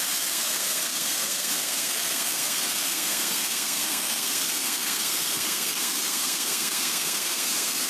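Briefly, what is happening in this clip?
Water trickling and dripping down a mossy rock face, under a steady high-pitched tone.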